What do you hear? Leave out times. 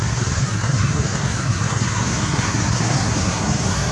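Wind buffeting the microphone outdoors: a steady rumbling noise with a fainter hiss above it.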